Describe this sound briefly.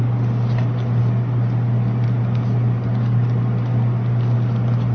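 Cardboard box and plastic blister packaging being handled and opened by hand: scattered sharp clicks and light rustling, over a steady low hum.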